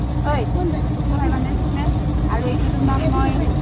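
Indistinct voices of several people talking in a crowded market shop, over a steady low hum and background rumble.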